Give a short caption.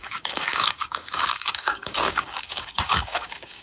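Glossy slime being squeezed, stretched and folded by hand, giving off dense crackling clicks and small pops.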